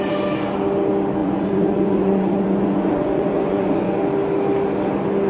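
Steady machinery drone in a ship's engine room: a constant hum with a strong low tone and a higher tone above it. A high hiss cuts off under half a second in.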